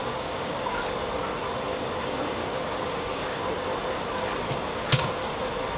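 Steady hum of room tone, with a few light clicks near the end as hands handle tape on the panel's metal back cover.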